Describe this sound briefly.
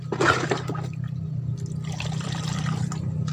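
Coconut water poured dipperful by dipperful from a plastic scoop through a metal funnel into a plastic jerry can, splashing and gurgling.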